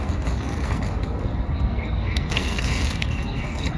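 Outdoor background with a steady low rumble and a few faint, short bird chirps in the second half.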